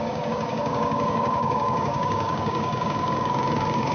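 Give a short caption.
Colormaq and Arno top-loading washing machines coasting down in their spin cycle after being switched off, their spinning baskets making a steady whir with a clear whining tone that grows a little louder.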